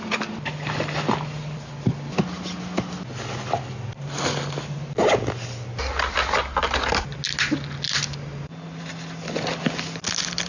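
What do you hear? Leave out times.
Intermittent rustling and crinkling of fabric and plastic as a nylon bag and a clear plastic zip pouch are handled and packed.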